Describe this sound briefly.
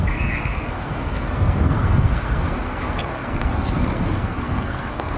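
Wind buffeting an outdoor camera microphone, a steady low rumble with no distinct events.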